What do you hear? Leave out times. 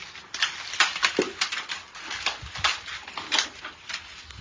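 Dry, brittle papad sheets crackling and crunching as they are handled, gathered and pulled apart, in irregular bursts.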